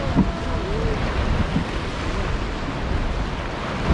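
Flowing river water and wind buffeting the microphone aboard a river boat: a steady rushing noise with a heavy low rumble.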